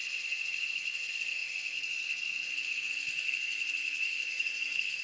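Steady high-pitched insect chorus, a continuous shrill drone that does not let up.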